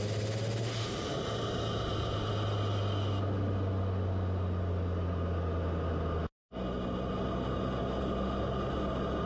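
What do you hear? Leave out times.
Audi S3's turbocharged 2.0-litre four-cylinder running, heard close up at its APR carbon-fibre open cone intake: a steady induction sound over a low engine hum.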